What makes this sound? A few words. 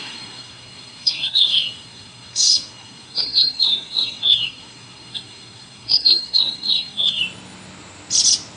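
bulbul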